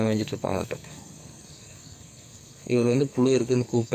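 A man's voice speaking short phrases at the start and again for the last second, over a steady high chirring of crickets or similar insects.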